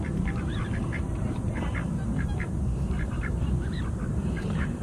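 White domestic ducks quacking in short, scattered calls over a steady low rumble.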